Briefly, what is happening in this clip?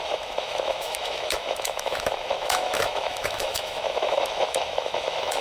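Light radio static from a vintage portable AM/FM radio: a band of hiss that rises and falls in strength, with frequent sharp crackling pops throughout.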